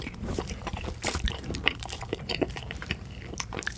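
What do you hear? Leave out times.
Close-miked edible tape candy being peeled from its roll and bitten, with dense sticky crinkling, crackling and crunching.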